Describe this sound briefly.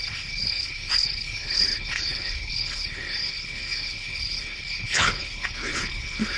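Night insect chorus of crickets.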